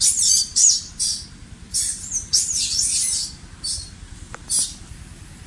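A run of about eight shrill, very high-pitched chirping calls in quick succession, each bending in pitch, ending about four and a half seconds in.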